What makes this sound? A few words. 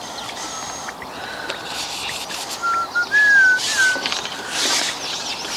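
bird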